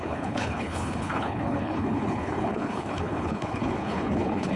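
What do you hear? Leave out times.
Parked coach's engine running steadily, a low rumble with a few sharp clicks or knocks over it.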